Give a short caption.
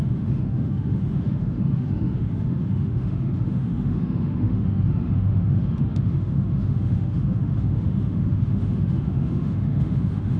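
Car cabin noise while driving at motorway speed: a steady low rumble of engine and tyres on the road.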